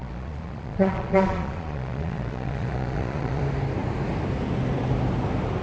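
A vehicle horn beeps once, then twice in quick succession about a second and a half later, each beep short and flat in pitch. A motor vehicle's engine then runs steadily.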